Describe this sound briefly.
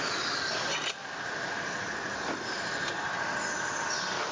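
Stainless steel bottle-forming machinery running: presses and dies shaping the necks of thermos bottle bodies, with a constant hiss and scattered clicks.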